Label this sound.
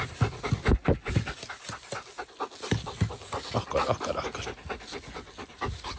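dog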